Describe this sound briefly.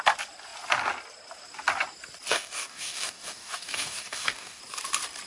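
Green bamboo poles knocking and clattering against one another as they are handled and gathered into a bundle, with rustling of dry leaves.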